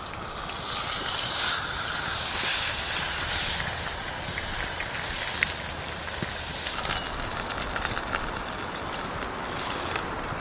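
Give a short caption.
Large piece of meat sizzling and spitting in a hot cast-iron Dutch oven over an open fire, a loud steady sizzle with fine crackles.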